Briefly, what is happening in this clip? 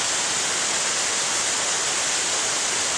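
A waterfall's steady rush of falling water: an even, hissy roar that stays at one level.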